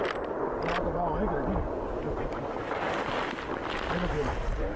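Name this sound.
gunshot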